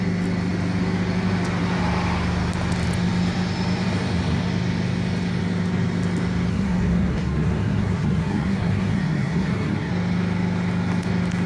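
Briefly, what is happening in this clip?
Cabin noise of an articulated city bus on the move: a steady hum from the drive over rolling and road noise.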